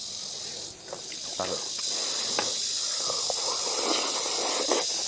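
A steady, high-pitched chorus of insects droning. Over it come scattered small clicks of chopsticks against porcelain rice bowls, and the sounds of eating.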